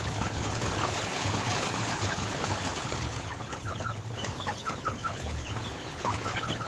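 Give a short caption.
Chickens clucking and giving many short, high calls, over the steady hiss of rain.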